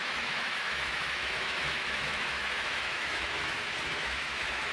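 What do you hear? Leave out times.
Hornby Class 390 Pendolino model train running along the track: a steady rushing noise with a faint low hum underneath.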